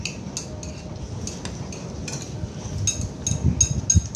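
Metal spoons clinking against ceramic bowls and plates as people eat. The clinks are scattered at first and come thick and fast from about three seconds in.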